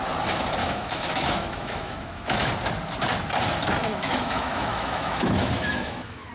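Automated side-loader garbage truck emptying a trash cart: the engine runs under a string of sharp bangs and clatters as the lifted cart is shaken out over the hopper, the loudest about two and five seconds in.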